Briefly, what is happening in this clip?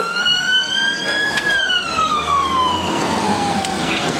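Fire engine siren wailing in long rising and falling sweeps.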